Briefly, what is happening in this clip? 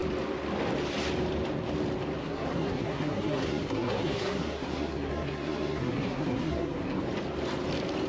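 Outboard motor running steadily as a small boat trolls through choppy water, with water rushing along the hull and wind buffeting the microphone. Louder splashes of water come now and then.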